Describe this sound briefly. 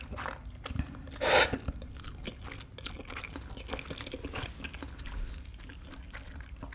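Close-miked eating sounds: chewing mouthfuls of spicy stir-fried instant noodles.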